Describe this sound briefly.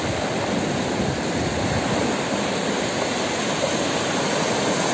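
Sea surf breaking and washing up a sandy beach: a steady rushing noise that swells and eases as the waves come in.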